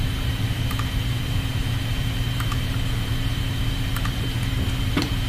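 A few faint computer mouse clicks, spaced a second or more apart, with the clearest near the end. Under them runs a steady low electrical hum and a thin high whine.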